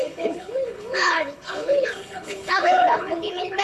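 Children's high-pitched voices talking and calling out, loudest about three seconds in.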